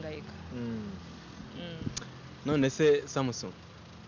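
Conversational speech in short phrases, with a low steady rumble underneath.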